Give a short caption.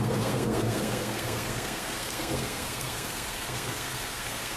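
Steady rain falling.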